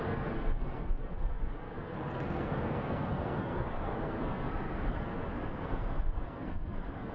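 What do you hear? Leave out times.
Jet engine noise from a Boeing 777-300ER's GE90 turbofans as the airliner flies low over the runway just before touchdown: a loud, steady rush.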